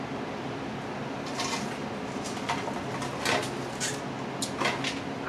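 Scattered short clicks and rustles as hot fries are picked out of an air-fryer basket and bitten, about six in all, over a steady low hum.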